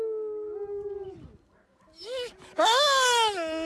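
Wolf and dog howling one after another. A long steady howl, a short pause, then a brief rising call and a louder howl that swoops up and slowly falls in pitch, stopping near the end.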